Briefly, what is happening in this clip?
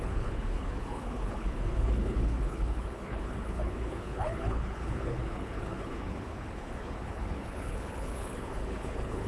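City street traffic: cars passing along the road, with a steady low rumble.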